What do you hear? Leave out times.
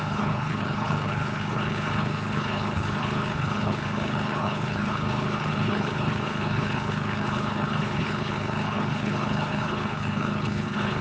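1985 Craftsman II rear-engine riding mower's 11hp single-cylinder Briggs & Stratton engine running steadily on gasoline on its first run after three years of sitting.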